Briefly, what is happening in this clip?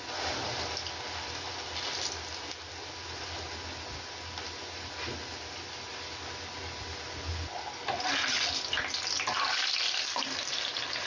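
Okra-and-gram-flour patties deep-frying in hot oil: a steady crackling sizzle.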